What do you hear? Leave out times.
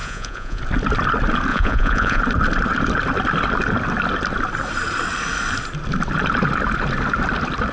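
Underwater sound of a scuba diver breathing through a regulator.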